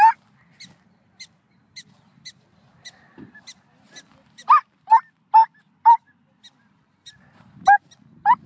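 Prairie dogs giving short, sharp barking calls over and over, about two a second, some loud and close and others fainter from further off, the repeated calling typical of a colony sounding the alarm at people walking among their burrows.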